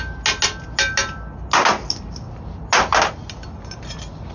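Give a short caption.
Steel tool clinking against a steel sand-casting flask.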